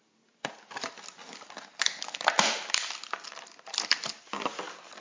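Plastic toy packaging being handled and crinkled, an irregular run of crackles that starts just under half a second in.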